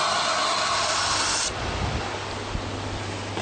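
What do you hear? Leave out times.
Garden hose spray nozzle running water into a plastic watering can.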